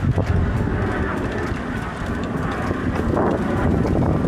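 Wind rumbling on the microphone over the rush of sea water past a sailing yacht's hull as it sails at speed.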